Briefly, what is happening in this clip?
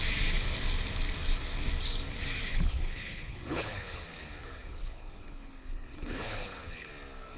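1996 Suzuki RM250's single-cylinder two-stroke engine being ridden hard: repeated rising revs as it pulls through the gears.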